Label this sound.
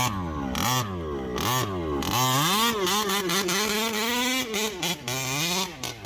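RC car engine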